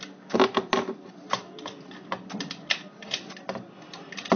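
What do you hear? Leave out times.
Irregular small clicks and taps of a pistol's parts being handled and worked apart by hand.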